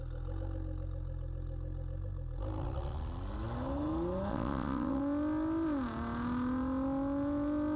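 2017 Ford GT's twin-turbo 3.5-litre V6 running with a steady low note, then accelerating from about three seconds in. Its pitch climbs steadily, drops once with an upshift about six seconds in, and climbs again.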